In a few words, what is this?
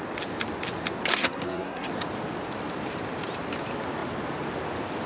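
outdoor ambience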